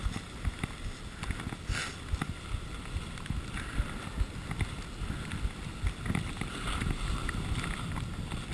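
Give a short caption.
Skis sliding over packed snow, with wind buffeting the GoPro microphone as an uneven low rumble that swells and fades as the skier glides and slows.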